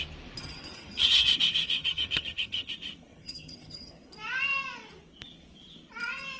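A colorpoint Munchkin kitten meows twice in the second half, each meow short and rising then falling in pitch. Earlier comes a fast rattle of about ten clicks a second, lasting about two seconds.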